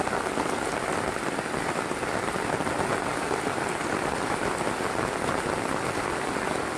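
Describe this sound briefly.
Heavy rain falling steadily, a dense, even patter of drops on surfaces that holds at the same level throughout.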